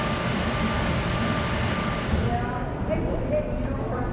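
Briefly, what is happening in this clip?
Ferry engine-room machinery running.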